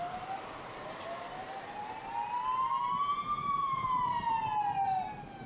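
An emergency vehicle's siren wailing: one slow rise in pitch over about three and a half seconds, then a fall. It is joined by the vehicle's road noise, which grows loudest near the top of the wail and then fades as it passes.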